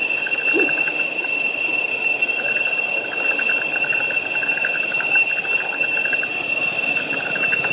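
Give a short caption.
Steady high-pitched insect whine in the trees.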